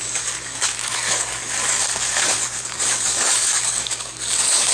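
Tissue paper crinkling and rustling in irregular bursts as a wrapped trinket tray is unwrapped by hand, loudest about three and a half seconds in and near the end.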